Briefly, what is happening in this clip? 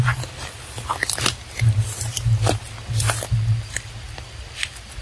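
Footsteps moving through wet grass and undergrowth: dull thuds at an uneven walking pace, with scattered sharp snaps and clicks.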